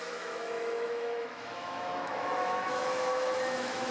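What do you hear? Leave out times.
Historic 1970s Formula One cars with Cosworth DFV V8 engines racing past at high revs, several engines overlapping. Their pitch slides down and climbs again a few times as they pass and shift gear.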